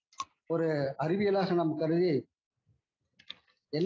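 A man speaking for about two seconds over a video call. A sharp click comes just before he starts, and a few faint clicks come about three and a half seconds in.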